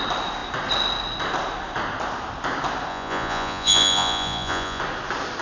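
Table tennis rally: the celluloid ball clicks back and forth off the bats and table about twice a second, with a few short high-pitched squeaks among the hits.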